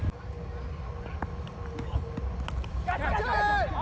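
Open-air ambience of low rumble with a single sharp click a little past the middle, then, from about three seconds in, high-pitched voices calling out.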